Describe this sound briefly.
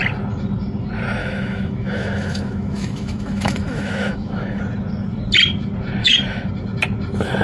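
Budgerigar chirping.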